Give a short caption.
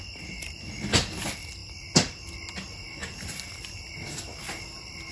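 Night insect chorus, crickets chirping steadily.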